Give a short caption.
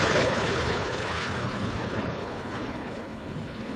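Boeing 737-800's twin CFM56-7B turbofan engines at takeoff power as the jet accelerates down the runway. A high fan whine comes first.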